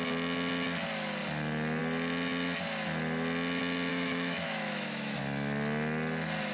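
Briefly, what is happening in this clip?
Souped-up Honda Ruckus scooter engine being revved hard.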